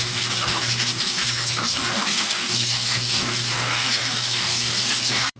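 High-velocity pet dryer blowing air through its hose nozzle: a loud, steady rush of air over a constant motor hum. It cuts off abruptly near the end.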